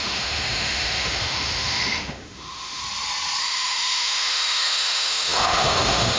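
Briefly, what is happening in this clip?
Coastal lava rock 'breathing': air hissing out of and drawing back into a vent in the wet rock.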